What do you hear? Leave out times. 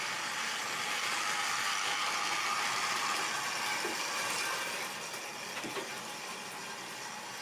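Model railway train running along the track: the locomotive's electric motor whirring and the wheels rattling over the rails.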